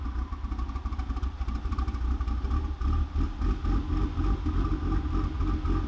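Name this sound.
car engine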